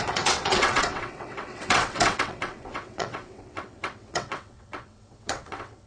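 A run of sharp wooden knocks and rattles, fast and loud at first, then slowing and fading until they stop about five and a half seconds in.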